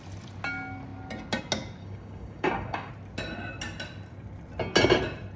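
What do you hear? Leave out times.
Enamelled cast-iron cookware clinking and knocking as a heavy pan lid is handled.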